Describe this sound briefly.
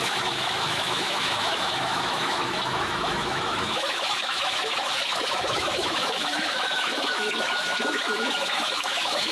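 Water running steadily and splashing into a plastic basin.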